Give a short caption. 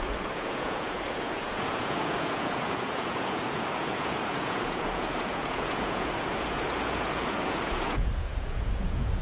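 Creek water rushing over rocks as a steady hiss, with wind buffeting the microphone at times.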